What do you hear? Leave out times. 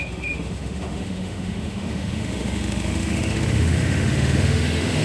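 A motor vehicle driving past on the street.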